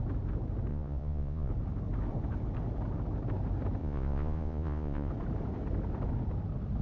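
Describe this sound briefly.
Car driving along a road: a steady low rumble of engine, tyre and wind noise.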